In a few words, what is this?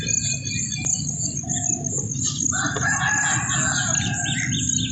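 rooster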